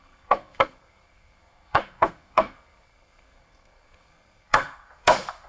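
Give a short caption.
Small hatchet used as a hammer, its poll driving nails into wooden planks: sharp knocks in bursts of two to five, with pauses between.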